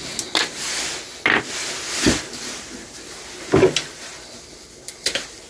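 Several light, separate knocks and clicks of small objects being handled and set down in a workshop, with quiet gaps between them.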